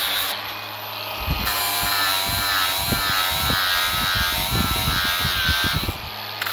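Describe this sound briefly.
Angle grinder with an abrasive disc grinding rust off a steel hatchet head: a steady high motor whine over the rasp of the disc on the metal, cutting out abruptly several times.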